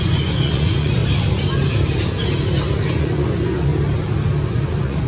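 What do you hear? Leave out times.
A steady low rumble of a motor vehicle, with faint voices.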